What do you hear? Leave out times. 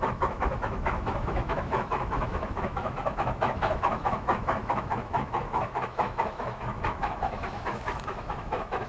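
A China Railways QJ-class 2-10-2 steam locomotive working hard, its exhaust beating in a rapid, even rhythm. The beats grow steadily louder as it approaches.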